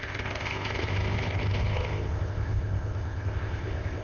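Massey Ferguson tractor's diesel engine running while the tractor drives along, with a steady low exhaust beat. It is louder for about the first two seconds, then eases off a little.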